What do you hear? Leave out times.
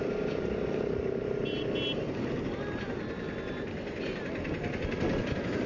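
Motorcycle riding through town traffic: steady engine noise and wind rush on a helmet-mounted camera.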